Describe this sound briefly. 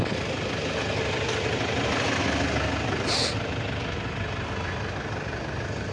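Outdoor vehicle and traffic noise in a car park: a steady mixed hum.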